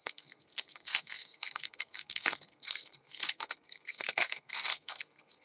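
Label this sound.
pack wrapper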